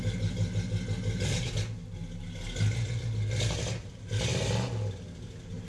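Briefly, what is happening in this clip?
1974 Chevrolet Monte Carlo's 350 cubic-inch V8 idling through a true dual exhaust with Flowmaster Super 44 mufflers and no catalytic converter.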